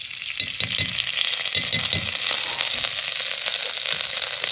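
Chopped garlic and ginger sizzling in hot oil in a nonstick electric wok, the sizzle swelling up over the first second. A few sharp clicks of a spoon and spatula against the pan come in the first two seconds.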